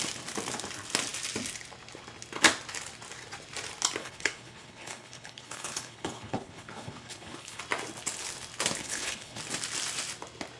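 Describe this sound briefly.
Clear plastic shrink wrap crinkling and tearing as it is pulled off a trading card box by hand, in a long run of irregular sharp crackles and short rips.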